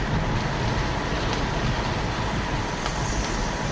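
Steady road and engine noise of a moving car, heard inside the cabin.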